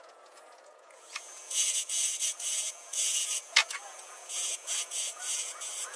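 Turning tool cutting the spinning purple heart section of a lathe-turned ornament blank: a scraping cut in short repeated strokes that starts about one and a half seconds in, with a few sharp clicks.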